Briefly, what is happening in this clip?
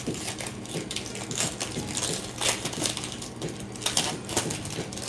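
The foil wrapper of a Bowman Platinum trading-card pack crinkling and tearing as it is peeled open by hand, in irregular crackles.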